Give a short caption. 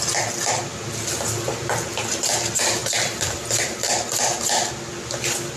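Steel spoon beating hung curd and powdered sugar in a stainless steel bowl.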